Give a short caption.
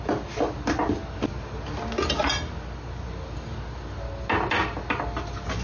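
Glass baking dishes and their plastic lids clinking and knocking as they are handled and set down on a countertop.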